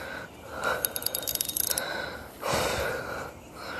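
A person breathing close to the microphone in soft, repeated puffs about once a second, with light clicking and rustling in the middle.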